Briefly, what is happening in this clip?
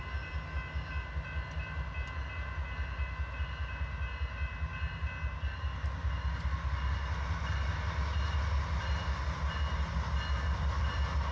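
Freight train's diesel locomotive approaching, its low engine throb growing steadily louder.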